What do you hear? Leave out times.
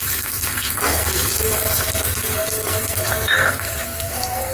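Hot ghee sizzling faintly in a nonstick frying pan as chopped dry fruits are added.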